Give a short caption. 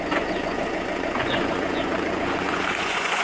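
Pickup truck engine running, a steady low throb under dense rattling noise with scattered clicks.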